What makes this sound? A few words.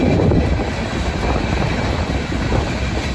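freight train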